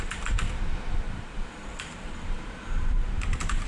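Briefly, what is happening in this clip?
Computer keyboard being typed on, in a few short bursts of keystrokes with pauses between, over a low steady rumble.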